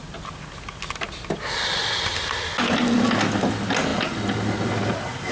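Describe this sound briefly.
HP Ink Tank 315 inkjet printer starting up after power-on with new cartridges fitted.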